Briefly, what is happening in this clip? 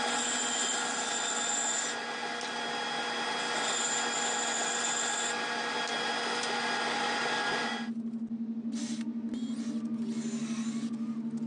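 Band saw running and cutting through a thick aromatic cedar blank: a steady whir with the hiss of the blade in the wood.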